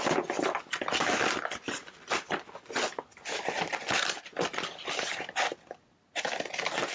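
Hands rummaging through belongings: irregular rustling, crinkling and small knocks, with a brief pause about five and a half seconds in.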